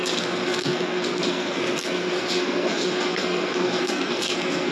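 Eating at a table: wet chewing and small clicks and clinks of a meal being eaten from a plate, scattered irregularly, over a steady hum.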